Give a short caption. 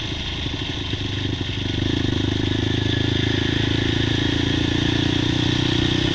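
Quad (ATV) engine running under throttle, its pitch dipping and rising several times as the rider changes throttle and gears.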